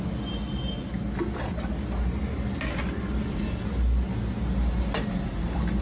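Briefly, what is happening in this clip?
Street noise.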